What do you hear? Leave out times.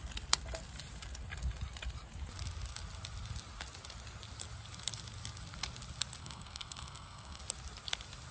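Small wood fire crackling: irregular sharp snaps and pops over a steady low rumble.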